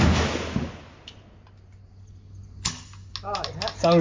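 A single AK-47 shot fired on semi-automatic, its report ringing out and fading over about a second. A sharp click follows nearly three seconds in.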